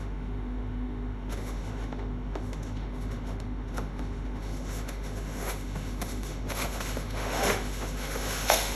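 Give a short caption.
Bubble wrap and plastic packaging crinkling and rustling as a keyboard is unwrapped by hand, with a few sharp knocks along the way. A steady low hum lies underneath.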